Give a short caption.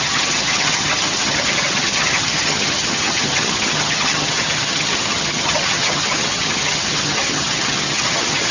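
Hailstorm: hail and heavy rain falling on a leaf-strewn yard and driveway, a dense steady hiss of countless small hits.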